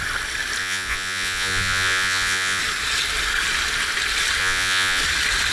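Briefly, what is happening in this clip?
Shallow river rapid rushing and splashing around a kayak's hull as it runs through whitewater.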